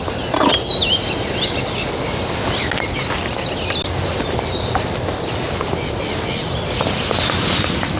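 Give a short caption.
Knife blade scraping and shaving dry driftwood in scattered short strokes, with birds chirping in the background.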